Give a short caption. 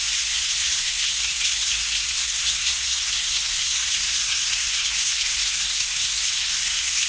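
Steady gentle rain: an even, dense patter of drops with no thunder.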